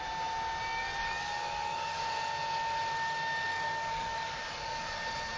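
Air seeder rig working through the field: a steady high-pitched whine, typical of an air cart's fan, over the rumble of the machine, with a second tone gliding up to join it about a second in.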